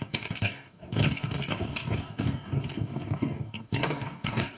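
Popcorn kernels popping in a covered frying pan with a glass lid over a strong gas flame: a dense, irregular run of sharp pops with a brief lull about a second in.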